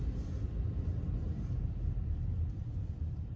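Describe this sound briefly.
Car cabin rumble while driving slowly on wet pavement: low engine and tyre noise.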